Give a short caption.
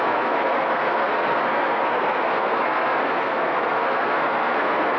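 Mountain stream flowing over rocks: a steady, even rush of water.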